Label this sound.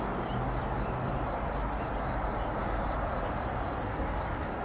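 cricket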